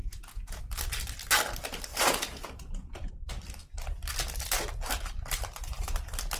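Trading card packs and cards being handled: crinkling of foil pack wrappers and quick, irregular clicks of stiff chromium cards.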